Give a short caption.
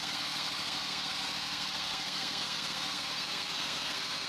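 Band sawmill running, its blade cutting lengthwise through a large damar (Agathis) log: a steady, loud cutting noise over the machine's low hum.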